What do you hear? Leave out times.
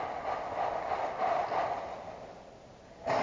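A person breathing heavily close to the microphone.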